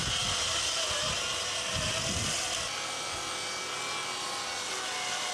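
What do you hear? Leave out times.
Festool track saw cutting through a thick live-edge hardwood slab along its guide rail, with a dust extractor running on the hose.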